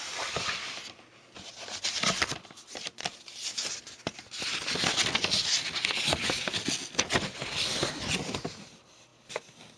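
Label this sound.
packaging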